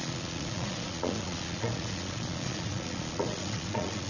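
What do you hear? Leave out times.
Finely chopped onions sizzling in hot oil in a nonstick frying pan while being sautéed until soft, stirred with a wooden spatula that knocks against the pan now and then.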